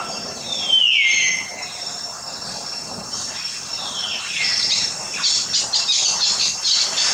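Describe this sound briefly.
Birds calling.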